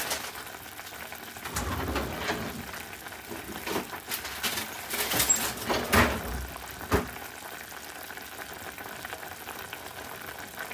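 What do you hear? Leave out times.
Ramen soup boiling in a pot, a steady bubbling sizzle.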